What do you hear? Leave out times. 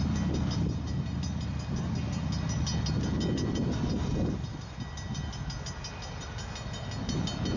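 1923 Montreal Locomotive Works 0-6-0 switcher steam locomotive working slowly, its exhaust chuffing in uneven surges that rise and fall. A fast, even metallic ringing runs high above it.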